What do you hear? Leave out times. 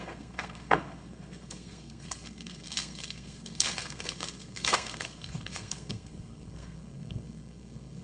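A 2012 Bowman Signatures football card pack being torn open and its wrapper crinkled, with cards handled and slid against each other.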